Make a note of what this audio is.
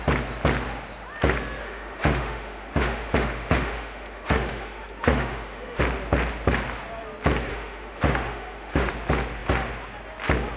11 setembre 2021 in inde independencia amb bombo de fons
independencia, setembre, de, inde, 11, fons, street, barcelona, bombo, 2021, amb